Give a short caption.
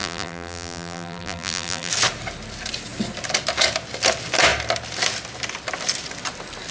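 Irregular hard plastic clicks and knocks as the Philips D6350's chassis is worked back into its plastic case.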